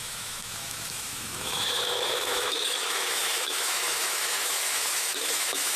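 Stir-frying in a wok: hot oil sizzling steadily, louder from about one and a half seconds in, with a metal spatula scraping and clicking against the pan a few times. The sizzle cuts off suddenly near the end.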